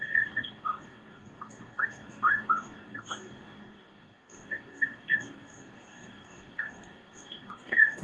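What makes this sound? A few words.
voices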